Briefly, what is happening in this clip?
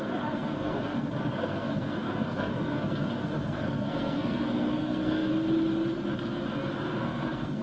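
Busy street ambience: a crowd's mingled chatter over the steady noise of road traffic.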